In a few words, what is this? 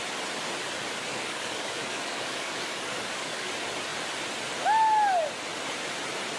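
waterfall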